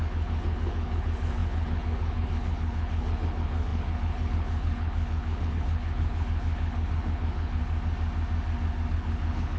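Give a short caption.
A steady, loud low engine hum with a fast, even throb, running unchanged throughout, like an engine idling close by.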